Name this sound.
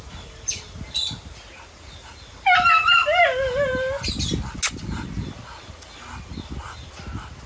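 dog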